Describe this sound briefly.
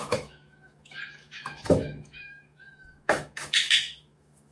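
A 5.5-week-old Australian Shepherd puppy whimpering in short, high squeaks, mixed with thumps and scuffs as it paws at and climbs onto a small cardboard box.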